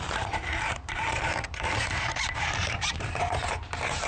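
Pencil scratching along a spirit level on a Thermalite aerated-concrete block wall, in a rapid series of short strokes, as the lines for a pipe chase are marked out.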